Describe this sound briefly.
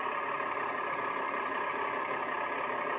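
RC scale semi truck's sound module playing a diesel engine sound as the truck drives, a steady, even drone with almost no deep bass.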